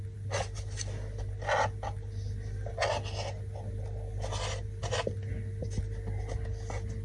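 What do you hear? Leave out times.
Fingers picking and peeling dried glue off a white plastic container: soft, irregular scratching and crackling, a few louder scrapes among them, over a faint steady hum.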